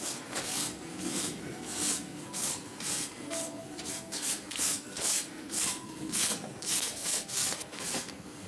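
Paintbrush strokes rubbing across a canvas: repeated brisk swishes, about two or three a second, getting louder in the second half.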